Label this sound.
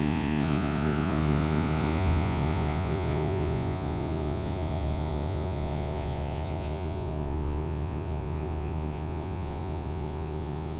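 tractor engine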